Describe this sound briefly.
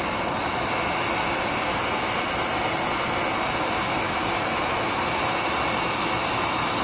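Heat gun blowing steadily while shrinking heat-shrink tubing over an ESC wire.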